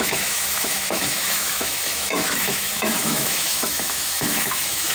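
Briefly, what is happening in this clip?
Pork chunks and tomato frying with a steady sizzle in a non-stick wok, stirred with a wooden spatula that scrapes and knocks against the pan again and again.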